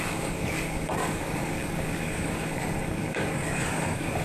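Wooden spatula stirring cracked-wheat upma in a non-stick pan, faintly, with sharp taps of the spatula against the pan about a second in and again after three seconds.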